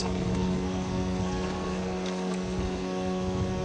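Boat motor running with a steady, even hum. One sharp click comes just after the start, and a few fainter ticks follow.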